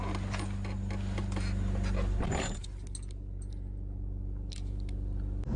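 BMW M54B30 inline-six idling steadily, under clicks and rattles of handling inside the car and a door shutting about two seconds in. Near the end the engine takes load and its note rises slowly as the car pulls away.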